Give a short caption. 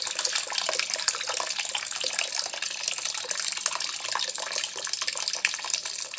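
Kitchen tap running steadily into a plastic basin of water in a stainless-steel sink, with irregular small splashes.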